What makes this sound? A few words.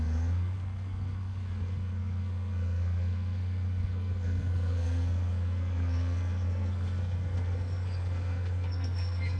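construction machinery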